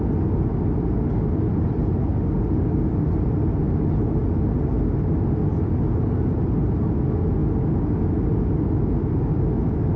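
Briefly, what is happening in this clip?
Steady, loud cabin noise of an Airbus A220-300 airliner in flight: the low, even rush of airflow and its Pratt & Whitney PW1500G geared turbofan engines heard from a window seat.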